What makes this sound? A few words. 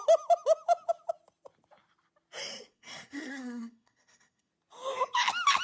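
laughter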